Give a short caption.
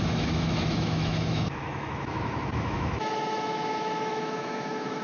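John Deere 9870 STS combine running while harvesting soybeans, a loud, dense, steady machinery noise.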